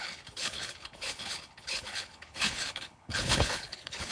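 Handling noise from a phone on a trampoline mat being jostled and moved: irregular rustles and knocks, with a heavier low thump about three and a half seconds in.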